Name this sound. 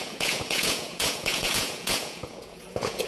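gunshot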